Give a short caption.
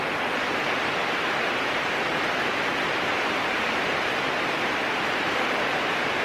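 Heavy rain pouring steadily, a constant loud hiss.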